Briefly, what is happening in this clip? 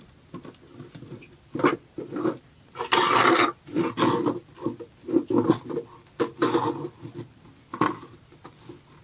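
Plastic LEGO pieces clicking, knocking and rattling as hands move and fold the hinged walls of a brick-built book playset.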